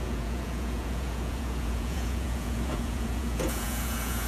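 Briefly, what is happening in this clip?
Hanwha TechM XD20H Swiss-type CNC lathe running a machining cycle, with a steady hum and coolant oil spraying onto the tooling.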